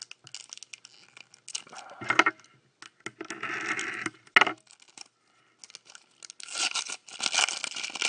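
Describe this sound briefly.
Foil trading-card pack wrapper crinkling and being torn open by hand, in irregular bursts.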